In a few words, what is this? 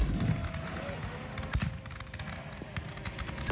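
fireworks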